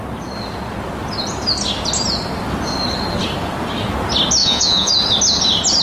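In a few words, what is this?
songbird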